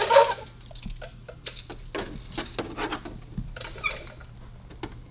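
Light, irregular clicks and taps of a tape measure being handled while measuring the gap between the top of a tire and the inner fender above it.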